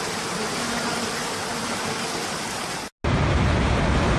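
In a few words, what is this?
waterfall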